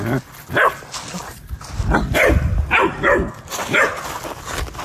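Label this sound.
dog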